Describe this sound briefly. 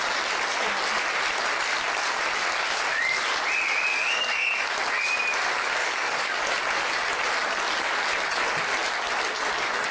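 Audience applauding loudly and steadily as an accordion orchestra's piece ends.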